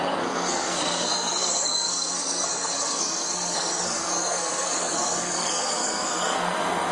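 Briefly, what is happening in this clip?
Amtrak Pacific Surfliner passenger train pulling slowly into the platform over a steady low hum.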